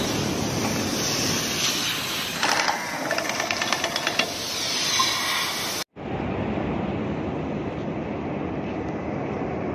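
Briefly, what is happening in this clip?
Pneumatic impact wrench hammering in about four short bursts on the nuts of a steel flange, over a loud, steady machinery noise.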